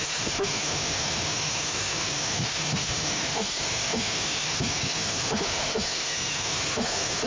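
Machete blade chopping into a green log, a sharp strike roughly every half second to a second, over a loud steady hiss.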